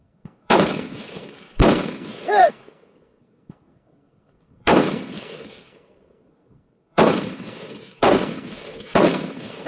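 Six single rifle shots from an AR-15, fired one to three seconds apart at an uneven pace, each with a rolling echo. Two of the shots are followed a moment later by a short ringing sound.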